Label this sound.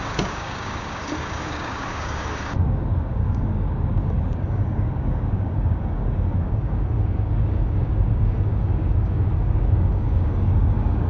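car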